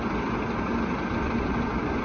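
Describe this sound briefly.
Cabin noise inside a Scania double-decker coach.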